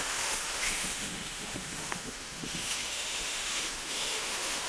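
Steady rushing hiss of outdoor noise with no clear pitch, with a few faint clicks.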